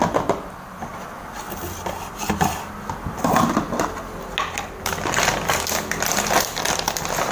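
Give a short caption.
Plastic snack bag of fried tapioca chips crinkling and rustling in irregular crackles as it is handled.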